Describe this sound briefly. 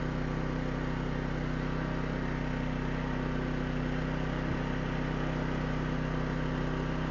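Firman WH03242 dual-fuel inverter generator running steadily on gasoline, with eco mode off and no load drawn yet: a constant, even engine hum that holds the same pitch throughout.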